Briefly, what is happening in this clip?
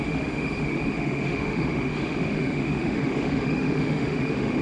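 Moscow Metro train running into an underground station.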